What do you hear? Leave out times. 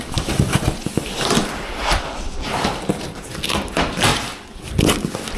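Large strapped cardboard boxes being handled and shifted by hand: irregular scraping and rubbing of cardboard with sharp knocks and bumps.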